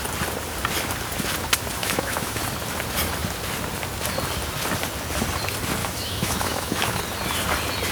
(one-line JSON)
{"title": "Morasko nature reserve, forest path - firm walk", "date": "2013-07-05 17:32:00", "description": "it wasn't possible to record while standing still due to swarms of mosquitoes and other bugs. so forest ambience recorded while working fast and swinging arms to distract the creatures.", "latitude": "52.48", "longitude": "16.90", "altitude": "135", "timezone": "Europe/Warsaw"}